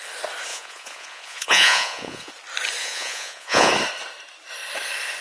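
A hiker breathing hard, three heavy breaths a second or so apart, over a steady hiss of rain on an umbrella.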